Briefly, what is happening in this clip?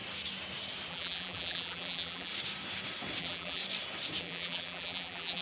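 120-grit sandpaper on a hand sanding block rubbed rapidly back and forth over hardened body filler on a car panel, stroke after stroke.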